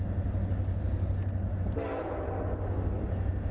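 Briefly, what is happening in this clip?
Nathan K5LLA five-chime air horn on a Norfolk Southern SD70ACe freight locomotive sounding for a grade crossing.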